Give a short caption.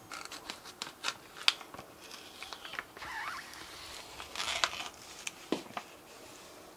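Plastic vacuum pouch of grilled eel being handled and opened.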